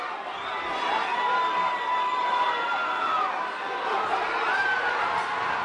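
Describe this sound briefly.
Crowd cheering and shouting, with many separate shouts and whoops rising and falling over a steady roar.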